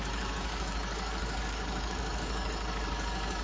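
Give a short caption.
The 1989 TD2000's engine idling steadily, heard close up through the open bonnet.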